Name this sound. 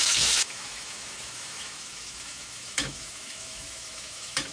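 frying food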